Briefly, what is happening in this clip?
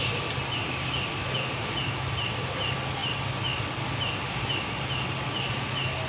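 Night insect chorus: a steady high-pitched buzz of insects.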